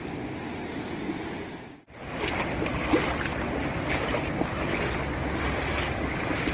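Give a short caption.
Small sea waves washing in over a shallow, flat beach.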